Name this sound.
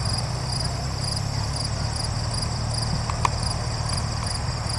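insects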